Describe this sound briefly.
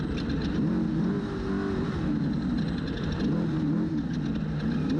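Trophy truck's V8 engine at race pace, heard from on board, its pitch rising and falling over and over as it is revved and backed off. Under it runs a steady rush of noise, with a few brief knocks.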